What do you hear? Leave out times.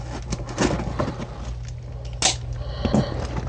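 Taped cardboard shipping box being cut and pried open by hand, giving a series of sharp snaps and cracks.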